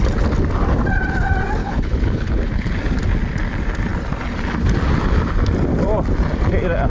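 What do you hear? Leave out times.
Wind buffeting a GoPro Hero 9's microphone over the steady rumble of a Pace RC295 mountain bike's tyres rolling down a gravel singletrack.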